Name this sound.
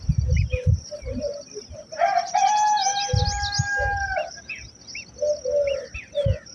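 rooster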